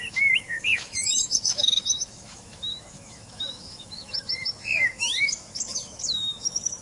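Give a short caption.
Several wild birds calling together.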